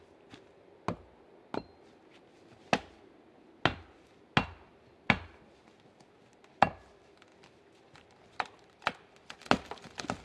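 A spruce being felled: about ten sharp axe knocks at the base of the trunk, which drive the cut open. About nine seconds in, the wood crackles and snaps as the tree tips over. Near the end it crashes down through the branches to the ground, the loudest sound of all.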